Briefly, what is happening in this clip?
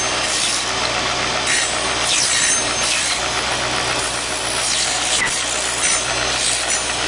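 Silk cocoon cutting machine running: a steady electric hum under the rasp of a small spinning circular blade slicing open silk cocoons, with light scattered ticks.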